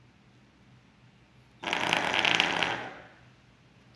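Dog training collar receiver set off from its remote, buzzing loudly on a hard surface for just over a second. It starts abruptly about two seconds in and fades away, with a rough, rapid rattling texture typical of the collar's vibration motor.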